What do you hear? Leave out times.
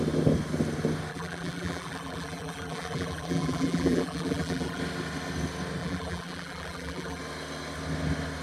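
Kubota BX sub-compact tractor's three-cylinder diesel engine running steadily while the belly mower deck cuts grass, with a few brief swells in loudness.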